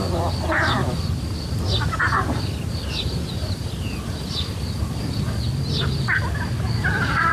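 Lioness and her young cubs calling to each other: four short calls.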